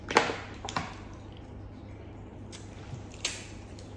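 Cooked crab and shellfish shells being cracked and pulled apart by hand. A few short, sharp cracks with wet squishing, the loudest about half a second in.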